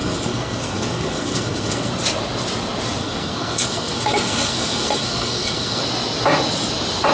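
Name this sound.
basting mop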